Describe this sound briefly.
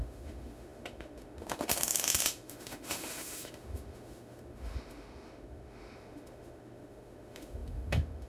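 A deck of Moonology oracle cards being shuffled by hand.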